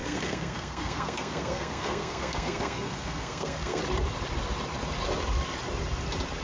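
Battered mussels deep-frying in hot oil: a steady bubbling sizzle with scattered small crackles.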